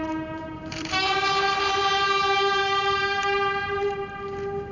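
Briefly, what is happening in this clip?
Ceremonial brass fanfare of long held trumpet notes.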